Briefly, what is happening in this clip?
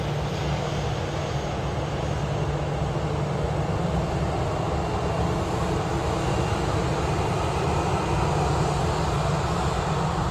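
Boeing 737-800 jet engines running at taxi power.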